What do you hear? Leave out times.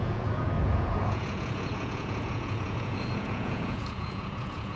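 Motor vehicle running: steady engine and road noise.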